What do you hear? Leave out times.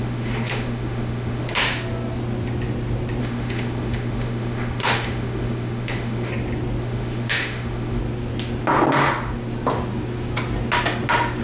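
Diagonal cutters snipping the excess wire leads of a replacement electrolytic capacitor on the underside of a circuit board.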